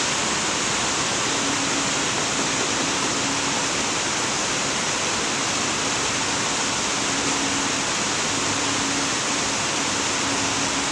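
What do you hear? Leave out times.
Steady rushing noise.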